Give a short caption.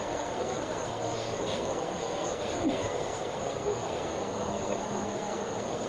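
Crickets trilling steadily in a high, finely pulsing tone over low outdoor ambience, with a few faint clicks.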